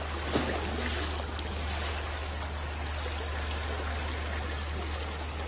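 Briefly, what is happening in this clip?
Seashore ambience: a steady low rumble with faint water lapping against the rocks.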